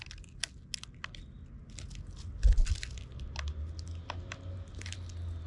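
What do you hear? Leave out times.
Eurasian tree sparrows pecking at birdseed in plastic trays: a scattered run of sharp little clicks and cracks that grows busier as more birds join.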